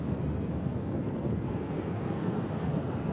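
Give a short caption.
Loud, steady rush of wind buffeting a camera microphone during wingsuit freefall flight.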